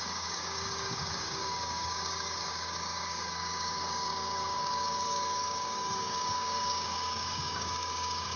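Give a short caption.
Hitachi hydraulic excavator's diesel engine running steadily under working load.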